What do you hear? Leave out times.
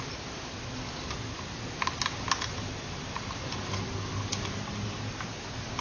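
Handling noises: faint, scattered light clicks and taps of small objects.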